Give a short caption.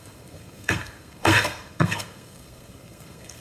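Metal spoon clinking against a stainless steel mixing bowl while stirring sliced raw beef in its marinade.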